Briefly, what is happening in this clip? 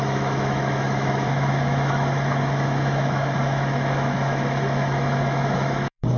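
A fire truck's engine running at a steady, unchanging pitch, with voices in the background.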